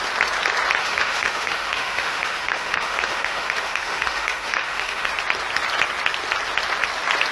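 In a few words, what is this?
audience applause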